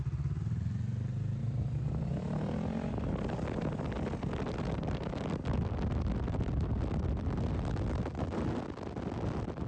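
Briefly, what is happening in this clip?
Honda motorcycle, a balloon tied over its exhaust, pulling away and accelerating.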